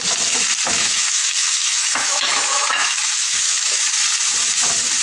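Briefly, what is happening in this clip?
Sliced red onions frying in hot oil in a nonstick frying pan with a steady hiss, while a wooden spatula scrapes and stirs them through the pan at intervals.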